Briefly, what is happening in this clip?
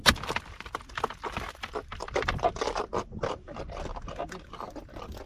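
Rapid, irregular knocking and scraping in a small fishing boat as a freshly caught bonito is handled.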